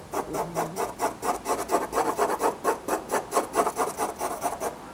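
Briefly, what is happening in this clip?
Graphite pencil held on the side of its lead, hatching close parallel lines on drawing paper.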